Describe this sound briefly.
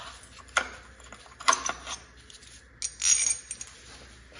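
Loose metal tools and engine parts clinking as they are handled.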